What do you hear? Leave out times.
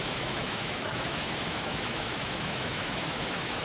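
Steady rushing of a waterfall, with about a dozen short sharp clicks and knocks scattered through it.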